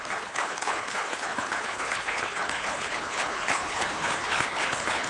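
Audience applauding steadily, growing a little louder in the second half.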